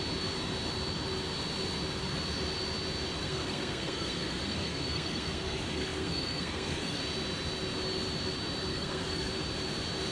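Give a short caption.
Boeing 767's twin turbofan engines running at ground idle, a loud, steady jet whine with a high, piercing whistle over a lower hum.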